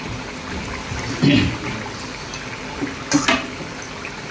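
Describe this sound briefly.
Batter-coated potato slices deep-frying in hot oil in a steel wok, a steady sizzle.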